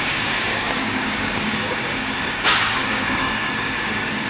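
Folder gluer for corrugated cardboard running with a steady mechanical noise, with one sharp clack about two and a half seconds in.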